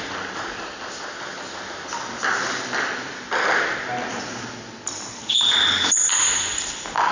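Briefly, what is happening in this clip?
Table tennis rallies: a celluloid ball clicking in quick runs of hits off bats and table, with short high squeaks mixed in and pauses between points.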